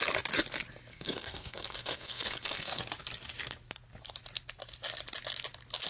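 A printed plastic blind-bag toy package crinkling and tearing as it is pulled open by hand. It goes in irregular crackles, with a short lull about three and a half seconds in.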